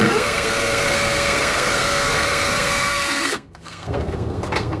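Cordless DeWalt hammer drill boring into a masonry wall: the motor spins up with a rising whine and runs steadily for about three seconds. It stops briefly, then drills again.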